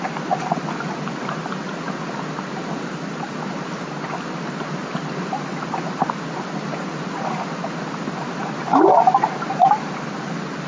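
Sound picked up by a camera sitting underwater in a lake: a steady low hiss with scattered faint clicks, then a short louder burst of gurgling about eight and a half seconds in and one more click a second later.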